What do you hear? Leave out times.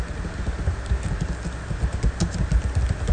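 Typing on a computer keyboard: irregular clicking keystrokes, in runs with short pauses, over a steady low hum.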